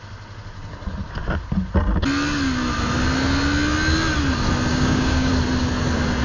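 Motorcycle engine being restarted: a few seconds of low rumble and clatter, then it catches about two seconds in, rises briefly in pitch and settles into a steady idle. This follows the engine cutting out because the kickstand was left down when the bike was put in first gear.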